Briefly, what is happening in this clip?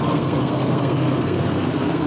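Engine-driven shredding machine running steadily under load as it chops foam for pillow and mattress filling: a small stationary engine running, mixed with the whir and rattle of the shredder's rotor.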